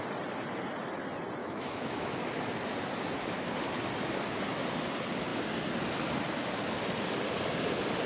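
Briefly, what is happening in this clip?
Fast-flowing mountain creek pouring over a low rocky cascade.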